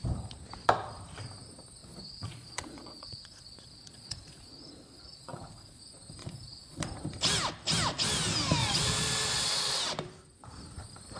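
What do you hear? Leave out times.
Cordless impact driver running in bursts as it drives self-tapping screws into the steel garage door panel.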